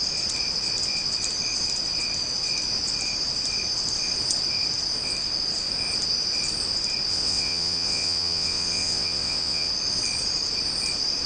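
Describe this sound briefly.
Night insects calling in chorus.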